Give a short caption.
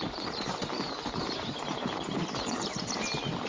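Continuous irregular clatter of knocks and taps.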